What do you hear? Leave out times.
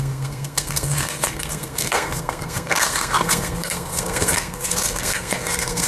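Close handling noise.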